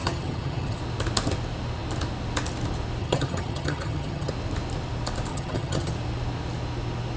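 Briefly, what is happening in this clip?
Typing on a computer keyboard: faint, irregular key clicks in short flurries with pauses between, over a low steady hum.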